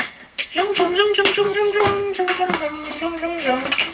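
Clinks and scrapes against a stainless-steel saucepan as seasoning is mixed into flaked saltfish, with a woman humming one long held note through most of it that sinks a little at the end.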